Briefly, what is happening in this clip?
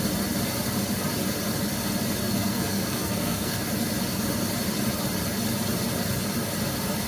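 Hoover Nextra HNWL 7146 front-loading washing machine tumbling a duvet through water in its wash cycle: a steady watery hiss and swish over a low motor hum.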